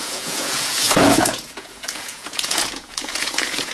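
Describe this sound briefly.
Plastic wrapping film crinkling and rustling as a plastic-wrapped electric unicycle is lifted out of a cardboard box.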